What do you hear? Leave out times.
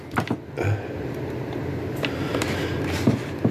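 Handling noise of a wooden case on a table: scattered light knocks, taps and scrapes as it is picked up and turned over.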